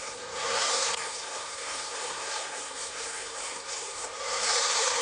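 Small narrow-belt benchtop sander running with a steady hum while micarta knife scales are ground against the belt, sanding them flush with the knife's steel. The grinding rasp grows louder about half a second in and again from about four seconds in, as the work is pressed harder to the belt.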